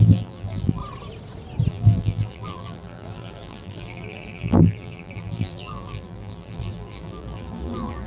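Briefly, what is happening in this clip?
Outdoor ambience with birds calling.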